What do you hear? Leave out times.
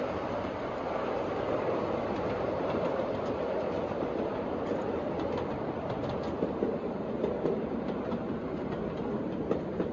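Ridable miniature steam railway train rolling steadily along the track, its wheels running on the rails with a continuous rumble and scattered sharp clicks over rail joints.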